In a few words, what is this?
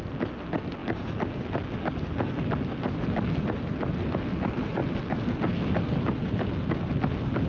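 footsteps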